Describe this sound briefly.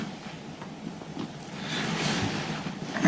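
Rustling and scraping of a dry pack's nylon webbing straps and hip belt being handled and worked on by hand during a repair, in irregular bursts with scattered clicks.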